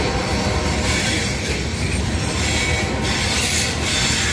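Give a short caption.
A freight train of covered hopper cars rolling steadily past at close range, wheels rumbling on the rails.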